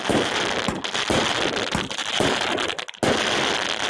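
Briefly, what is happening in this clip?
A 51-shot Kompakt X-Fire II firework cake firing shot after shot, with sharp launch reports and bursts in quick succession.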